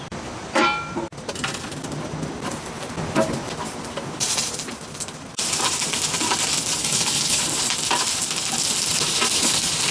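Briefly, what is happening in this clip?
Banana-leaf parcels of spiced banana heart sizzling on a hot flat pan.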